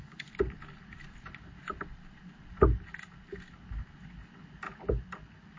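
A jack held out of the water making several short croaking grunts a second or so apart. Low water and wind noise runs under them.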